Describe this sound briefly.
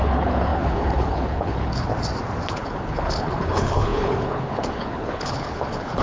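Steady low city background rumble outdoors, an even hum with no distinct events.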